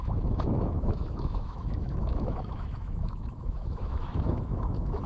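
Double-bladed kayak paddle dipping and splashing, water dripping off the blades, under a steady wind rumble on the microphone.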